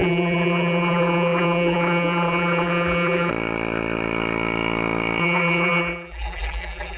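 Electric rotary vacuum pump running with a steady hum as it draws the air out of a bell jar over a beaker of water; it cuts off suddenly about five and a half seconds in.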